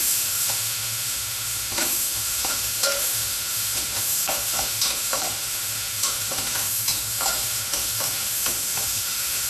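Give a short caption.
Chopped onion scraped off a wooden board into a stainless-steel pot of hot butter, with taps and knocks against the pot.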